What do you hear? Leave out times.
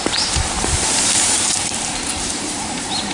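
A small bird calls a quick run of about seven high, down-slurred notes, with a few light clicks.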